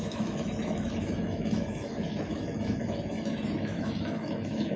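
Filtered water pouring steadily from a PVC outlet pipe into a partly filled steel drum, over a steady motor hum.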